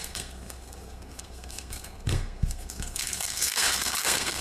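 Foil wrapper of a 2016 Contenders football card pack crinkling and tearing as it is ripped open and pulled off the cards, with a sharp tap a little over two seconds in and two louder bouts of crinkling near four seconds in.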